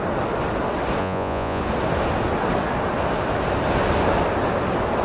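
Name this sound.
wind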